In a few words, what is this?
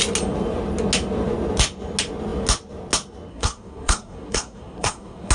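hammer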